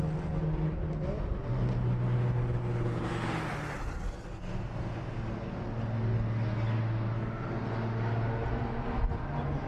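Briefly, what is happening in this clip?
Sports car engines at high revs on a race track. Their pitch climbs and drops sharply through gear changes several times as cars pass, with more than one car heard at once.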